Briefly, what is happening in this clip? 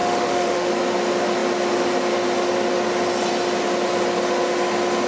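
ATC 1325 CNC router's equipment switched on and running.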